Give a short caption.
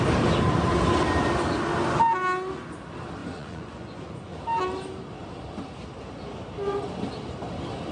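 Mumbai–Ahmedabad Shatabdi Express, hauled by an electric locomotive, passing close by at speed.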